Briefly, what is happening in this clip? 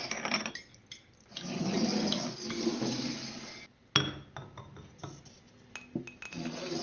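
Porcelain teacup, teapot and saucer clinking as they are handled and set down on a hard stone surface.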